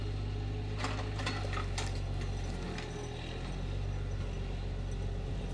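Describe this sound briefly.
Diesel engine driving a log truck's hydraulic knuckleboom loader, running steadily, its pitch dipping briefly several times as the hydraulics take load.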